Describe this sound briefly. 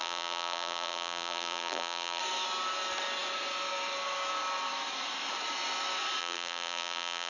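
Roomba robot vacuum running: a steady whir of its motors and brushes with a constant hum in it, broken by a few sharp knocks.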